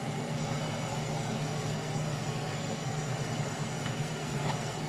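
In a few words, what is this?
fan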